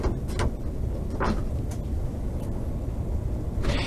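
Paper instruction sheet being handled and slid about under a hand: soft, scattered rustles, the clearest about one and a half seconds in.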